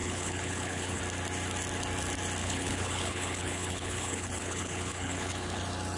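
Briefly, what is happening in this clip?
Shielded metal arc (stick) welding arc crackling steadily as a 1/8-inch Lincoln Excalibur 7018 electrode burns on rusty, uncleaned steel plate at about 124 amps, a smooth-running arc described as sounding pretty good. The engine of the Lincoln 305D engine-drive welder hums steadily underneath.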